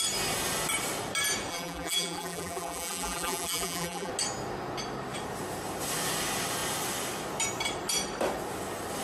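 Metal clinks and taps of hand tools and parts knocking against a lathe's steady rest and carriage while the setup is adjusted: about ten sharp, ringing clinks at uneven intervals over a steady background hum.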